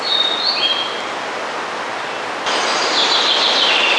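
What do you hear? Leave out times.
Woodland ambience: songbirds singing in short chirping and warbling phrases, several bouts, over a steady background hiss, with a couple of sharp clicks.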